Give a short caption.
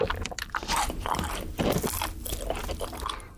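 Close-miked chewing and biting of yakgwa, Korean honey-fried cookies, eaten with vanilla ice cream: a steady stream of wet mouth sounds and small clicks.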